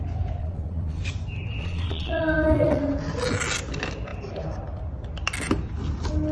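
Light rustling and plastic clicking as a small monkey handles a plastic hamster cage, with a sharp click about five and a half seconds in. A short faint voice sounds about two seconds in.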